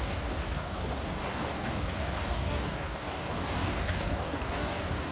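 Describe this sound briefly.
Wind buffeting the microphone, a fluctuating low rumble, over a steady wash of waves.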